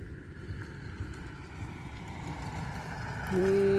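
Steady low wind rumble on the microphone, with a motor scooter's engine growing louder as it approaches. Near the end a person's voice calls out a short held sound.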